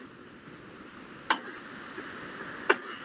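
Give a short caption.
Computer mouse clicking.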